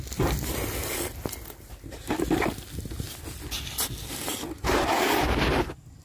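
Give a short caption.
Wooden fishing-line spools with metal bicycle sprockets being handled and pushed into coarse sand: irregular scrapes, crunches and knocks.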